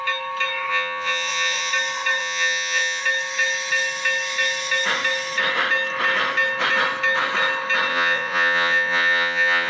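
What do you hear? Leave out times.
Onboard sound system of an MTH RailKing Union Pacific Big Boy 4-8-8-4 O-gauge model locomotive with Proto-Sound 3.0. A steam whistle blows and steam hisses.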